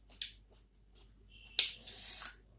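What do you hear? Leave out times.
Close-up chewing: wet mouth smacks and clicks with the odd crunch, at an irregular pace, as food is eaten by hand.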